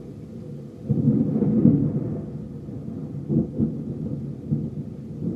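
Thunder rumbling over steady rain: a loud low roll starts suddenly about half a second in, then dies away in several smaller rumbles.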